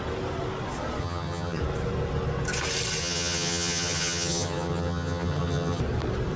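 Bathroom sink faucet turned on with a click, water running into a wall-hung porcelain basin for about two seconds, then shut off abruptly. A steady low hum runs underneath.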